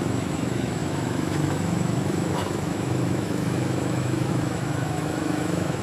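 Steady background noise: a low rumble with a thin, steady high-pitched whine above it and a faint click or two. No monkey cry is heard.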